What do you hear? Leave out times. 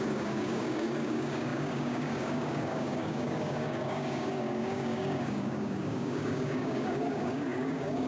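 A pack of 604 crate late model race cars, each with a small-block V8, running at racing speed on a dirt oval. The engines keep up a loud, steady mass of sound, and their pitch keeps rising and falling as the cars throttle through the turns and down the straights.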